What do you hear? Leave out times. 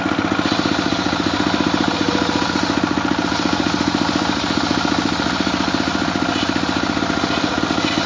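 Engine-driven homemade circular sawmill running steadily, its blade ripping yellow medang timber into rafters, with a higher, brighter cutting noise that comes and goes as boards are fed through.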